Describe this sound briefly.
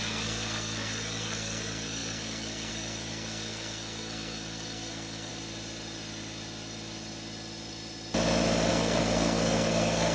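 Kubota BX2360 compact tractor's small three-cylinder diesel engine running steadily.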